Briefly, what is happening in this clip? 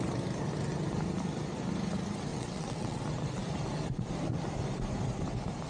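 Steady rain and water noise on a flooded street.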